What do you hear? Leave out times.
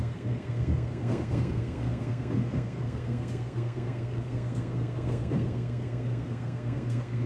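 Seoul Subway Line 4 electric train heard from inside the carriage, running with a steady low hum and rumble and a few louder clunks from the wheels over the track as it pulls in alongside a station platform.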